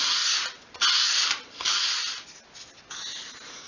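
Edge of a thin piece of wooden sheet stock being sanded on sandpaper at a 45-degree angle to bevel it: three strong sanding strokes about a second apart, then a weaker one, stopping about three seconds in.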